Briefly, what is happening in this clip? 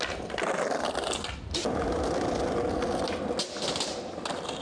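Skateboard wheels rolling over tiled paving with a steady rumble and a rattle over the tile joints.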